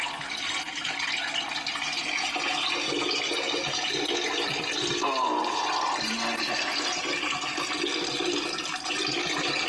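A person urinating into a toilet: a long, steady stream of liquid splashing into the bowl water without a break.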